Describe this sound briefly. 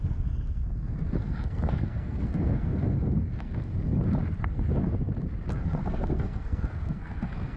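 Wind buffeting the microphone of a mountain-bike-mounted action camera, over the rumble of knobbly tyres rolling on a dry, rocky dirt trail. Sharp knocks and rattles from the bike as it hits bumps and rocks, a few of them standing out.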